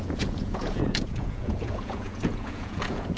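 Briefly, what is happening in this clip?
Wind buffeting the microphone over the low steady hum of a small boat's motor. Scattered short clicks and knocks come from pliers working a hook out of a fish on the deck.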